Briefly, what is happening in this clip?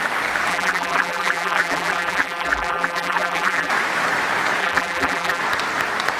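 A large crowd applauding at the close of a speech.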